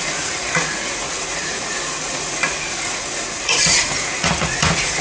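Wooden spoon stirring chicken pieces in tomatillo sauce in a metal pot, knocking against the pot a few times, most of them in a cluster past the middle. Under it the sauce sizzles steadily as it fries.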